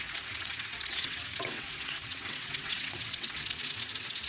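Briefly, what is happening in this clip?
Sliced onions, garlic, spice seeds and curry leaves frying in hot oil in a pan.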